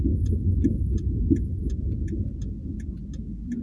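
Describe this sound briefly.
2008 Hyundai Accent driving slowly, with a low rumble from road and drivetrain.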